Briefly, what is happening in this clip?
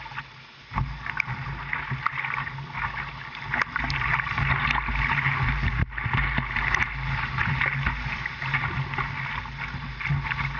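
Whitewater rapids rushing and splashing around a kayak close to the microphone, rising and falling as the boat moves through the waves.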